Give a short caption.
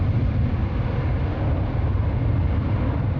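Four turbofan engines of a Boeing 747-400 freighter run up to takeoff power.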